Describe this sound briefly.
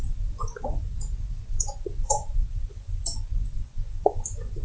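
Computer keyboard typing: irregular, quick keystroke clicks.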